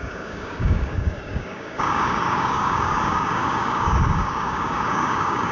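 A Jetboil canister stove burning propane/isobutane gas with a steady hiss that jumps much louder about two seconds in. It opens with a sharp click, and low rumbles of wind buffet the microphone now and then.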